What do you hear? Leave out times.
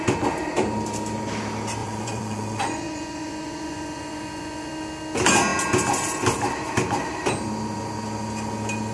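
Automatic wire ring making machine running through its forming cycle.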